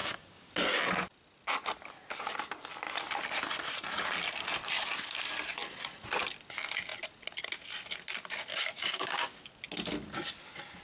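Plastic packaging rustling and crinkling in the hands as a small diecast toy car is unwrapped, in irregular bursts with short clicks, the loudest burst about half a second in.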